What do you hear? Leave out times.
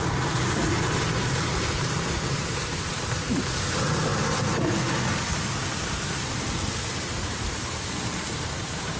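Thick tomahawk ribeye steaks sizzling as they sear on the grate of a charcoal kettle grill: a steady hiss with a few scattered sharp clicks.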